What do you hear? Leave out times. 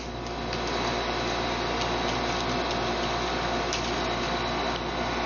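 Steady mechanical hum in the room.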